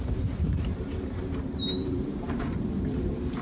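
A wooden screen door pulled open by its handle and walked through, with one short high squeak about halfway and a few faint knocks.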